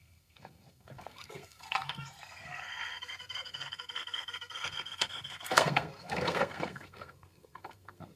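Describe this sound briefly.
Water splashing and sloshing in a filled bathroom sink as toy trucks are pushed around underwater.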